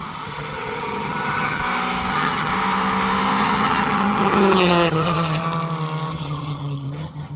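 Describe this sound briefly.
Two Nissan B13 SE-Rs with SR20DE four-cylinder engines racing a quarter mile: the engines rise in pitch through each gear and drop back at each upshift.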